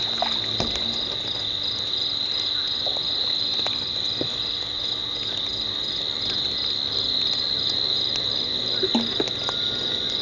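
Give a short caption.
Night insects chirring in one steady, continuous high trill, with scattered faint clicks and rustles.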